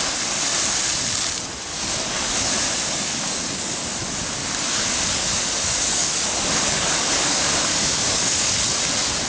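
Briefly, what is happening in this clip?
Big ocean waves breaking and surging against the concrete blocks of a harbour breakwater.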